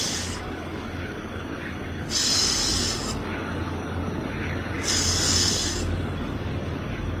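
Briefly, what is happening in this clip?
Ambient soundtrack.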